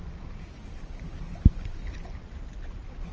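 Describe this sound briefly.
Sea kayak being paddled: paddle blades dipping and splashing with water lapping at the RTM Tempo's hull, over a steady low rumble.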